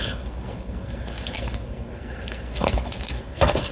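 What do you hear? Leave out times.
Comic books being handled and laid out: faint, scattered rustles, crinkles and light taps.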